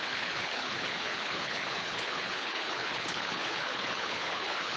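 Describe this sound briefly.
Steady rain falling on a covered wooden boat and the river around it: an even hiss with a few scattered drop ticks.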